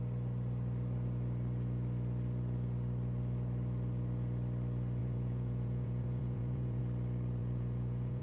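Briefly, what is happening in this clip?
Baumalight TRL620D mini skid steer's engine running steadily under hydraulic load while lifting a full tote of green firewood on the forks to full height.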